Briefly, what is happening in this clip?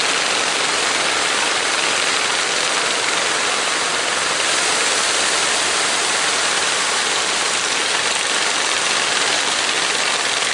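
Steady rushing roar of waves breaking at a river mouth, mixed with the running engine of a wooden fishing boat crossing the surf.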